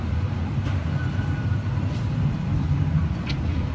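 Strong windstorm blowing, a steady low rumble, with a few faint clicks and a brief thin whistle about a second in.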